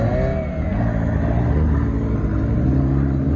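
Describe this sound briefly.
Car engines revving hard as cars pull away and accelerate, the pitch climbing and dropping back through gear changes in two runs.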